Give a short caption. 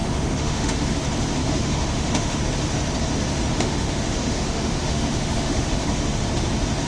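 Steady in-cab noise of a truck driving on a wet highway: a low, even engine drone over the hiss of tyres on the wet road.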